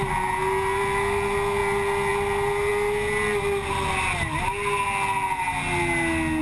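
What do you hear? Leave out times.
Yamaha FZ6's 600 cc inline-four engine running hard at high revs, heard from the fuel tank with wind rushing past.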